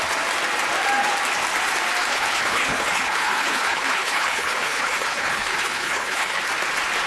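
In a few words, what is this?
applause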